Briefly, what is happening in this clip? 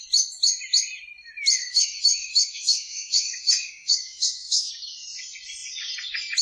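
Evening bird chorus: softer warbling throughout.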